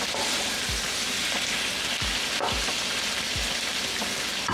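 Mutton cubes and sliced onions sizzling in ghee in a wok, stirred with a wooden spatula that clicks against the pan a few times, most sharply about halfway through and near the end.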